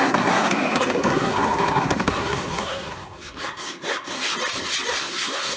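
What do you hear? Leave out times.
Outdoor home-video sound of children playing.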